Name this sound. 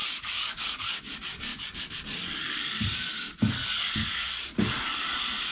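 sandpaper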